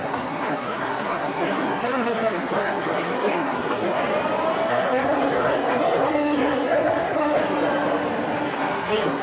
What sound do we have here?
Soundscapes > Urban
A massive crowd of people marching through Portland as part of the No Kings protests across the US in response to the abhorrent policies of the christofascist trump administration.
abolish-ice, cheer, demonstration, ambience, city, outside, noise, urban, street, people, protest, fuck-trump, crowd, field-recording, loud